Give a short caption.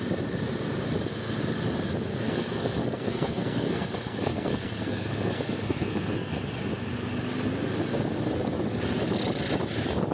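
Motorbike engine running while riding.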